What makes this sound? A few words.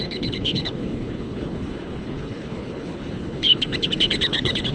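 shorebird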